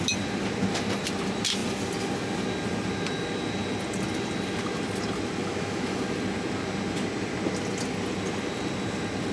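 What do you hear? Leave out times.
Steady airliner cabin hum.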